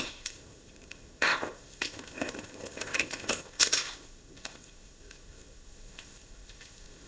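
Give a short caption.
An electric unicycle's hard plastic shell being worked on with a screwdriver: irregular clicks, taps and knocks of plastic parts and tools, with quieter rubbing and scraping in between.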